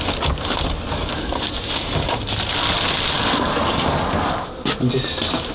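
Foil-faced bubble insulation wrap crinkling and crackling as it is handled and pulled into place around a box.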